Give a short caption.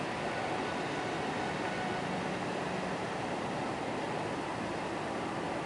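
Steady, even rush of ocean surf breaking along a sandy beach.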